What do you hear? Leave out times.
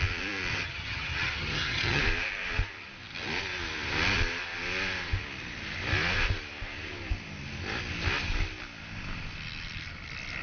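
Motocross dirt bike engine heard from a camera mounted on the bike, revving up and falling back again and again as the rider works the throttle and gears around the track.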